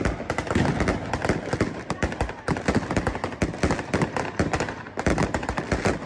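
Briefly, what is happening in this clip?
Aerial fireworks display.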